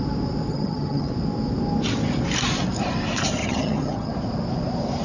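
Crickets chirring steadily in a high, even band, with a few short rustles and clicks about halfway through.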